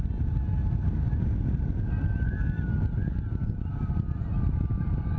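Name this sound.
wind noise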